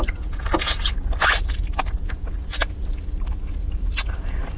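Close-up eating sounds of a person biting and chewing roasted chicken pulled off the bone: irregular wet crunches and clicks, the sharpest about two and a half seconds in, over a steady low hum.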